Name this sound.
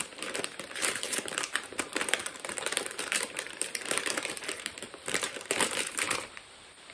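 plastic packet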